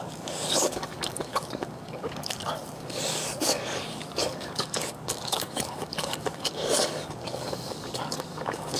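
A person biting into and chewing chewy pork large intestine coated in chili sauce, close to the microphone, with many irregular soft clicks and smacks.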